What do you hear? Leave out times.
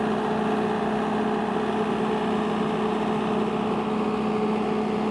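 Case backhoe loader's diesel engine running steadily while it digs and swings a bucket of gravel.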